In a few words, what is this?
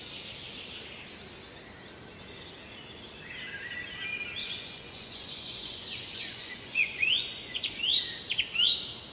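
songbird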